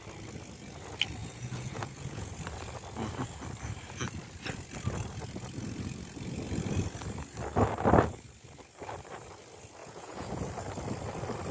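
Bicycle being ridden on a concrete footpath: a steady low tyre rumble with small rattles and clicks from the bike. About seven and a half seconds in there is a brief louder rush, after which it goes quieter for a couple of seconds.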